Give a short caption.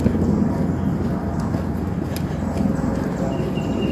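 Footsteps of a walker and a leashed dog on a dirt and stone trail, with the rubbing and jostling of a handheld phone.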